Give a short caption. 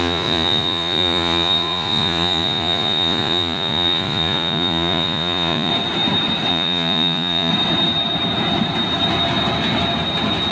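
New Holland 8060 combine harvester running as it works through a rice field: a loud steady machine drone with a high-pitched whine over it.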